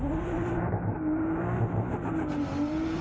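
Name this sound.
car engine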